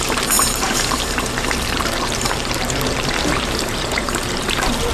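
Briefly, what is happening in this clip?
Kitchen sounds of pork cutlets being prepared: a steady hiss of liquid and cooking, scattered with small crackles and clicks.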